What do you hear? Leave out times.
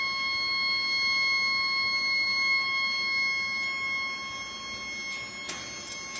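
Steady high-pitched whine of a foundry induction furnace holding a melt of ductile iron.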